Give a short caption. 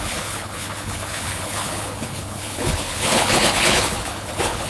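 Large latex balloon squeezed in a hug and rubbed against a furry costume.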